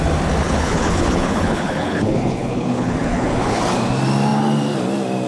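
An Audi A6 saloon and a line of police motorcycles pulling away and driving past, engines revving up as they accelerate, the rise in pitch clearest about four seconds in.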